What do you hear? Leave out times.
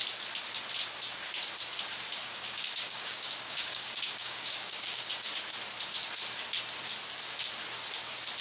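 Rain falling on a yard full of potted plants and stone steps.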